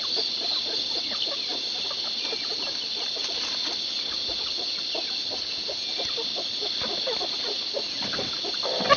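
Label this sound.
chicken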